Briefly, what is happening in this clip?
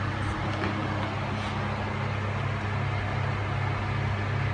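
A steady low hum with a light background hiss.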